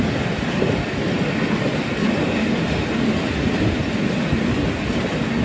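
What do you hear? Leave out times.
Miniature railway train running along its track, heard from aboard a carriage: a steady rumble of wheels on rail with frequent small knocks and rattles.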